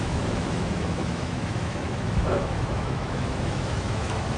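Steady storm wind and rough sea noise on the deck of a crab boat, with a constant low rumble underneath.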